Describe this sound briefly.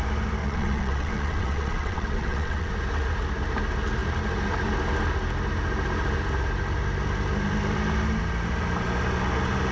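A motorcycle riding a gravel road at a steady, moderate pace: the engine runs with its pitch rising and falling a little a few times as the throttle changes, over a constant low rumble of wind and tyres on the loose surface.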